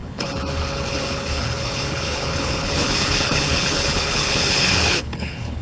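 Cordless drill driving a screw through a plastic tail light housing into the camper body, its motor giving a steady whine for about five seconds that gets louder about halfway through, then stops abruptly. A few light clicks follow.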